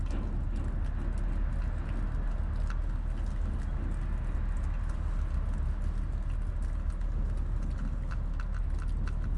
3136 Rosa Parks
Two condenser mics placed next to a window inside an abandoned house. Sounds of char crumbling as doors are opened and closed. Investigations with a contact mic and bullhorn.